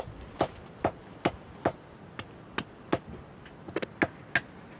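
A series of sharp, separate clicks or cracks, about a dozen, coming unevenly about two a second.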